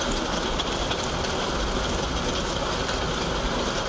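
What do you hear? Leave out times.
Steady monsoon rain falling on a flat concrete rooftop and splashing into puddles.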